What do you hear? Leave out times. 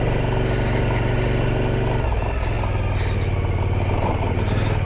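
Adventure motorcycle engine running steadily at low speed over a rocky dirt track.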